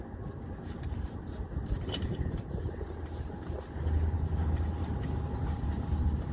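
Small hand wrench tightening a sensor mounting bolt: faint metallic clicks and scrapes over a steady low hum, which grows stronger about four seconds in.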